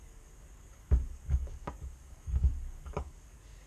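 A shaft being pressed by hand into a pulley against a desk top: a run of about five dull thumps and knocks, starting about a second in and ending near the three-second mark.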